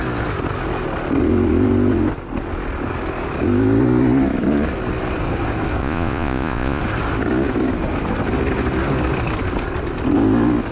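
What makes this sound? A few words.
motorcycle engine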